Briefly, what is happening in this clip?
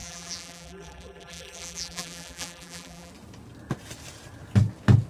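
A rooster crows in the background.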